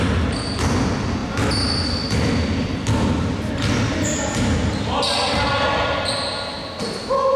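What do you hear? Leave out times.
Basketball bouncing on a hardwood gym floor, with short high sneaker squeaks, echoing in a large hall.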